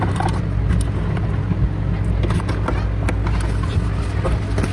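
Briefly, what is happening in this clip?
Irregular clicks, taps and knocks of a pry tool and fingers on the plastic housing of a Vifa Oslo Bluetooth speaker being taken apart.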